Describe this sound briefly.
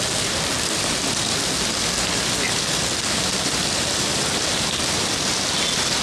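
Rain falling steadily on floodwater, an even hiss.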